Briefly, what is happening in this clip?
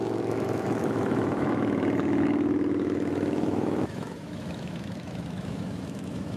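A stream of cruiser motorcycles riding past, their engines making a loud, steady, layered drone.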